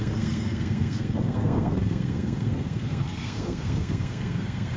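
Steady engine and road rumble from a moving motor vehicle in traffic.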